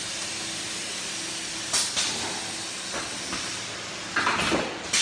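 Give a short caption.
Paper-tube gluing and winding machine running with a steady mechanical noise.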